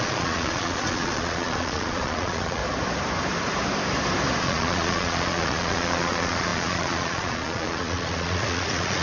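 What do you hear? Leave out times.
Tunnel car wash running: MacNeil wrap-around brushes spinning against a vehicle while spray arches spray water, giving a steady rushing noise.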